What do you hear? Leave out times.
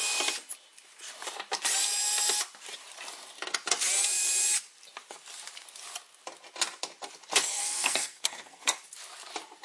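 Cordless drill/driver backing out the fasteners of a car's plastic undercarriage cover in about a dozen short runs, some winding up with a rising whine, with pauses between.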